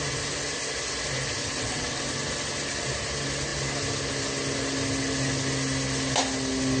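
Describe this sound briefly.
Food cooking in a steaming pot on the stove, a steady hiss.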